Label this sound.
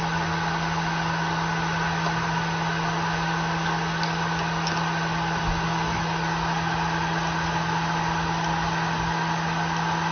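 hum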